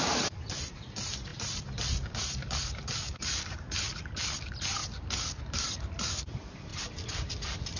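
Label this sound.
scrub brush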